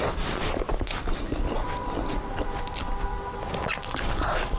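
Close-up mouth sounds of chewing soft bread, with wet clicks and smacks, and another bite into the bun near the end.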